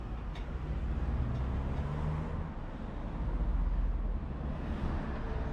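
Wind buffeting the microphone: a low, unsteady rumble that swells about four seconds in and eases off.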